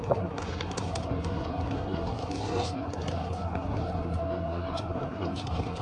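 Close-up eating sounds: wet chewing and lip smacks as rice and egg curry are eaten by hand, with small clicks and squishes from fingers mixing food on a steel plate. A steady low hum runs underneath.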